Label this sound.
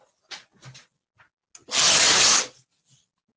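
knitting machine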